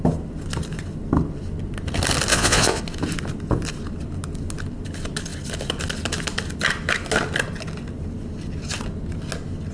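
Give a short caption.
A deck of tarot cards being shuffled by hand.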